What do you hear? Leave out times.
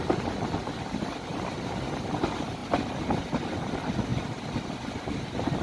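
Passenger train carriages running at speed, the wheels clattering over the rails with irregular sharp knocks over a steady running rumble, heard from a carriage window.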